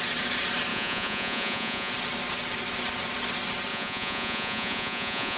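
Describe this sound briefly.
Ultra-high-pressure water jet (hydroblasting at 1000–2500 bar) stripping paint off a steel plate: a steady, loud hiss of the jet over an even machine drone.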